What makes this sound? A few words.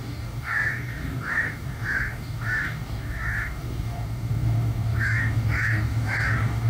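bird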